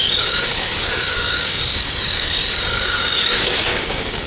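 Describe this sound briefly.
HPI E10 1/10-scale electric RC drift car's motor and drivetrain whining high-pitched, the pitch rising and falling again and again as the throttle is worked.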